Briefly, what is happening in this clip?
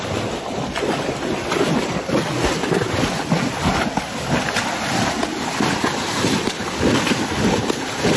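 Sea water splashing as horses wade through the shallows, with wind buffeting the microphone.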